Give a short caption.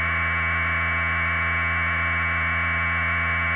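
Steady, unchanging hum and hiss with no distinct events: fixed low hum tones under a band of mid-pitched hiss.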